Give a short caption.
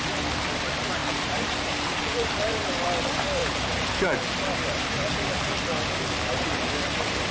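Ornamental fountain jets arcing into a pool, the water splashing in a steady, even rush.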